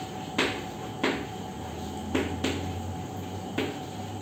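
Chalk writing on a blackboard: about six short, sharp chalk strokes and taps at uneven spacing, over a faint steady hum.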